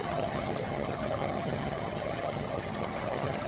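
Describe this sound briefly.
Hot rod pickup's exposed engine running steadily at low speed as the truck creeps along.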